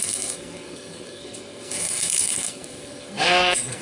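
Electric arc welding crackling in two short bursts, in the first half-second and again around two seconds in. A short animal bleat sounds about three and a half seconds in.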